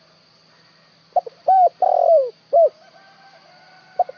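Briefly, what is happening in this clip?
Spotted dove cooing.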